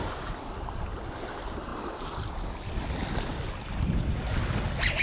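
Small waves lapping on a rocky shoreline, with wind rumbling on the microphone. Near the end a brief high, wavering sound comes in.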